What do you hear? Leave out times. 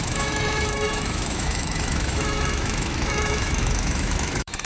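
Steady street traffic noise.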